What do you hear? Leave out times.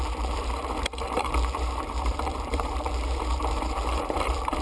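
Mountain bike ridden over a rocky dirt singletrack, heard from a camera mounted on the bike: a steady low rumble with frequent sharp clicks and rattles as the tyres run over stones and the bike jolts.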